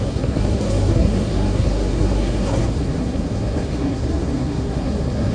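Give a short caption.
Steady hum of workshop machinery running, with a few light metallic clicks from tools and parts being handled.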